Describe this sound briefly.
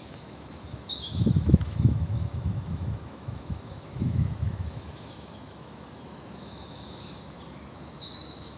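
Woodland birds singing, many short chirps and trills overlapping throughout.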